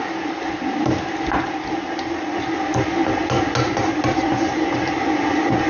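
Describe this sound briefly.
Wooden spatula stirring chicken, potato and carrot pieces in a pan of hot water, knocking and scraping against the pan at irregular intervals over a steady low hum.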